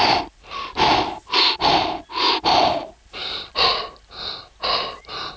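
A man's voice making rapid, breathy huffs in an even rhythm, about three a second, without words.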